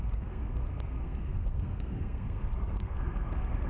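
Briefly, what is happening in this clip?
Steady low road and engine rumble inside a moving car's cabin in slow traffic.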